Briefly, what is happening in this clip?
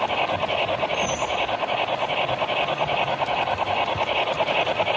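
O gauge model steam locomotive running along three-rail track: a steady rasping rumble of wheels and motor with a quick, even pulse.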